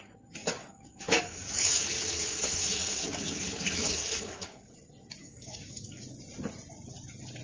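Water running for about three seconds, starting after two short clicks and stopping about four seconds in. A faint steady bubbling follows from the pan of broth on the boil.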